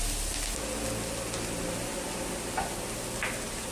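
Butter and onions sizzling steadily in a hot iron kadai as fried sweet corn kernels are tipped in, with a few light clicks.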